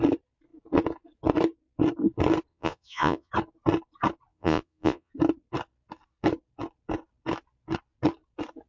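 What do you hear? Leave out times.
Hard ice cubes being bitten and chewed, close-miked.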